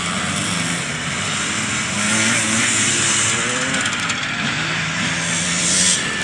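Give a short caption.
Classic enduro motorcycles running on an off-road course, their engine notes rising and falling with throttle and gear changes.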